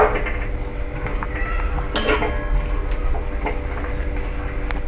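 A steel spoon scraping and knocking against an iron kadhai as crumbled milk curds are stirred in sugar syrup, a few separate scrapes over a faint steady hum.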